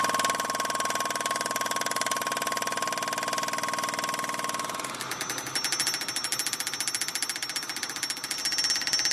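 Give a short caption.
Power hammer running and pounding a hot mild-steel bar for most of the stretch.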